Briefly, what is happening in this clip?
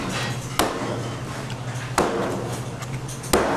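Knife chopping on a cutting board.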